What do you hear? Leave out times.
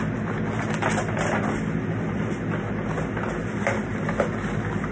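A few scattered light clicks and taps at irregular intervals, over a steady low hum.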